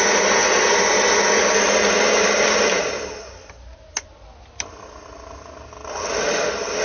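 Chaoba 2800 hair dryer running with a steady blowing hum. A little under three seconds in it stops and winds down, two clicks follow, and about six seconds in it starts up again. It is working after its faulty diode and switch were repaired.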